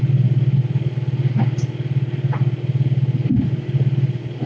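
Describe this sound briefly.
A cat purring steadily close to the microphone, a low rapid rumble.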